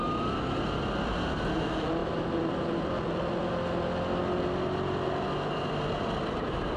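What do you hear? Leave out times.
Dirt modified race car's V8 engine heard from inside the cockpit, running loud and steady on track, with its pitch rising as it accelerates on the straights.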